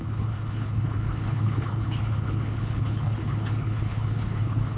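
1987 International S1700 semi truck's D190 eight-cylinder diesel engine idling steadily.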